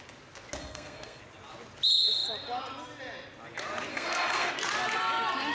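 A goalball thuds along the court, then a referee's whistle gives one short, shrill blast about two seconds in, stopping play. Several voices start shouting from the court and stands soon after.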